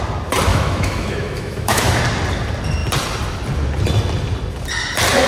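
Badminton rackets striking a shuttlecock back and forth in a rally: five sharp cracks a second or two apart, each echoing briefly in a large hall.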